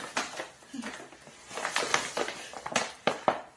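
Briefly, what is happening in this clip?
Stiff paper shopping bag rustling and crinkling in irregular bursts as a small dog is lowered into it and its handles are gathered up.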